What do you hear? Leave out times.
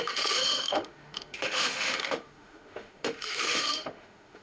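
Café drink-making sounds: cups, utensils and containers clinking and knocking.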